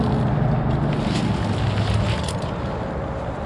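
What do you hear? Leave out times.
A climber's hands and clothing scraping against rock, over a steady low rumble.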